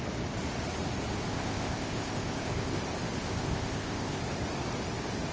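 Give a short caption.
Fast mountain-stream whitewater rapids rushing over boulders: a steady, even, full rushing noise of turbulent water.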